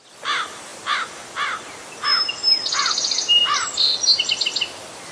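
Birds calling in open-air ambience. A run of about six repeated arched call notes, a little under two a second, is joined near the middle by higher chirps, whistles and trills. The calls stop about a second before the end, leaving a faint outdoor hiss.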